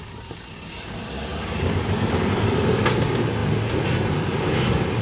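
Troller 4x4's engine revving up under load as it crawls backwards over a deep rocky rut, building up about a second in and then held steady. A single sharp click about two and a half seconds in.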